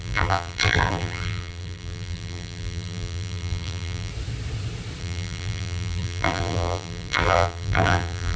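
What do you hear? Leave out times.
A wooden spoon scooping cooked egg-roll filling out of a cast-iron skillet into a glass bowl, with sharp knocks and scrapes of spoon, bowl and pan against one another.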